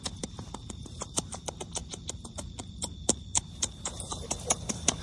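An irregular run of sharp clicks, about four or five a second, over the steady high drone of crickets in a grassy field.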